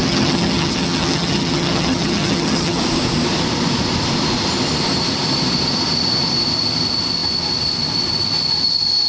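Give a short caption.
Passenger train running along the track, heard through an open carriage window as a steady rush of wheel and wind noise.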